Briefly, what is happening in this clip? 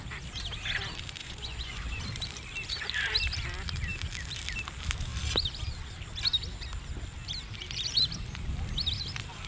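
Birds calling over and over, with duck-like quacks among them, over a steady low rumble.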